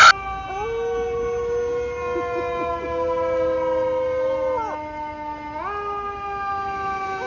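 A fire-engine siren wails with long, smooth held notes, and a dog howls along with it. The notes fall away about five seconds in and rise again a second later.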